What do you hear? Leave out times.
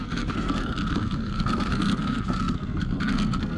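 Mountain bike riding down a dirt forest trail, recorded from a camera on a following rider's bike: wind rushing over the microphone and tyres rumbling on the dirt, with frequent clatters and knocks as the bike takes bumps and a steady high buzz.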